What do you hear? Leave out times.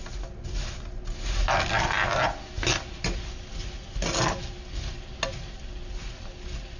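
Wooden spatula stirring diced apples and brown sugar in a stainless-steel frying pan: irregular scrapes and knocks against the pan.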